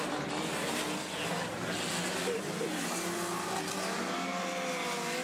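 Several banger-racing cars' engines running at once, their notes overlapping and shifting as they rev, over a steady haze of tyre and track noise.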